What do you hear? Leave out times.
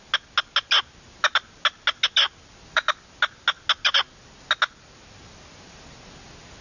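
Caged decoy red-legged partridge calling.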